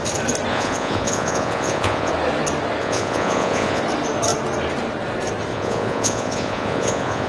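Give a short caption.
Poker chips clicking as they are handled and stacked at the table: many short, sharp clicks scattered throughout, over a faint murmur of voices.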